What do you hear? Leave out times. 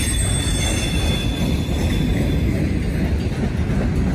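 Freight cars rolling past: a steady low rumble of steel wheels on rail.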